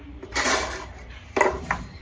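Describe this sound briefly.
Plastic clattering from a LEGO foosball table: the rods are jerked and spun and the ball knocks against the players and walls, in about five short rattling bursts.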